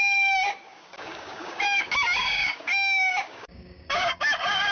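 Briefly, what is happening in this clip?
Roosters crowing one after another, a string of loud crows from different birds; the early crows are long, drawn-out calls and the later ones are shorter and come closer together.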